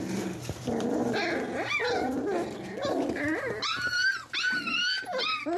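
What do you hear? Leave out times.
Young English Springer Spaniel puppies growling as they play-fight.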